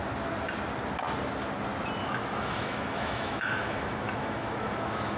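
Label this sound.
clink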